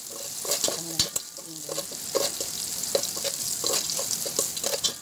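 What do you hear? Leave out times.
Chopped garlic sizzling in hot oil in a pot, stirred with a spatula that scrapes and taps against the pot again and again.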